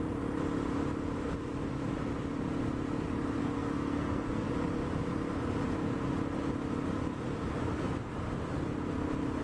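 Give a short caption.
Single-cylinder Honda CRF dual-sport motorcycle engine running at a steady cruising speed, with wind noise.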